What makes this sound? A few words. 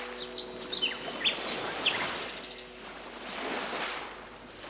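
birds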